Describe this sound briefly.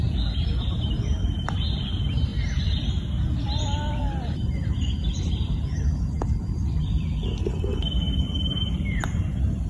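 Many small birds chirping and calling over a steady low rumble of outdoor background noise, with a few sharp clicks.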